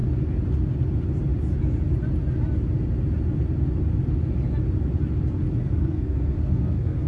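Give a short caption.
Steady low rumble inside an Airbus A350-900's cabin near the wing, from its Rolls-Royce Trent XWB engines at climb power shortly after takeoff.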